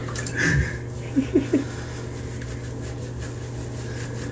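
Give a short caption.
Water sloshing and dripping in a bathtub as a wet cat is held and rubbed, over a steady low hum.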